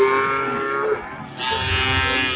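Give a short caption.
Cows mooing: several long, drawn-out moos one after another.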